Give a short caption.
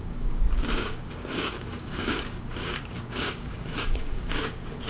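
Close-miked biting and chewing of baked Pillsbury Cinnamon Toast Crunch cookies: crunchy crackling chews that come in several bursts with short pauses between.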